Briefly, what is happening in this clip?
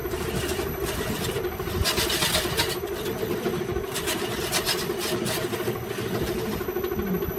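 Wood lathe's electric motor running steadily while a hand-held turning tool cuts the spinning bamboo workpiece.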